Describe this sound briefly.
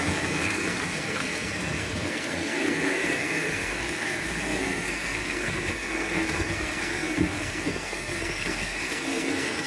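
HO-scale model trains running on the layout: a steady whirr of small electric motors with wheels rattling along the track.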